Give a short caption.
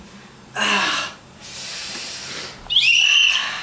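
A young man's mock cries of pain.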